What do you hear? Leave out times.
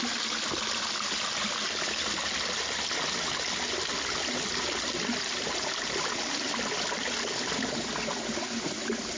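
Homemade clay toilet flushing: water trickling and draining steadily through the bowl and trap in a slow, weak siphon.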